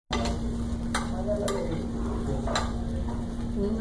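Shrimp sizzling on a hot flambé platter while a utensil stirs them, with a few sharp clinks of metal against the pan.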